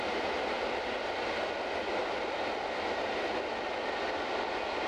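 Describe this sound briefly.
LMS Royal Scot class 4-6-0 steam locomotive 46115 Scots Guardsman approaching and passing with a loud hiss, which the uploader puts down to a steam leak on the fireman's side.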